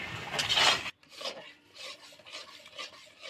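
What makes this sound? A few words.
spatula scraping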